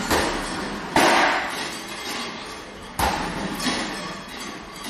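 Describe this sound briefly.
Solo percussion: a string of irregularly spaced struck hits, each ringing on and dying away.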